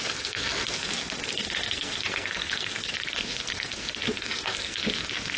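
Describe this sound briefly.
Breaded potato cakes frying in hot oil in a cast-iron skillet: a steady, dense crackling sizzle with many small pops.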